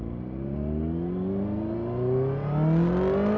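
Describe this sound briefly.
Honda CBR600RR inline-four sport-bike engine, heard through an aftermarket Toce exhaust, under way on the road.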